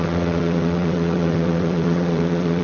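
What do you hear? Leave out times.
Light propeller airplane's piston engine and propeller droning steadily in cruise-climb, heard inside the cabin as an even hum with a few fixed tones over a rushing noise.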